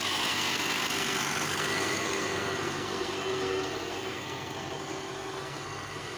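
New Holland 640 tractor's diesel engine running steadily at close range, growing quieter after about two seconds.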